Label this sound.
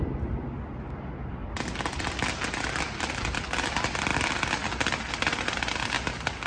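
rain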